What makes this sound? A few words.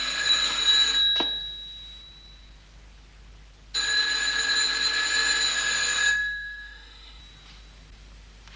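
telephone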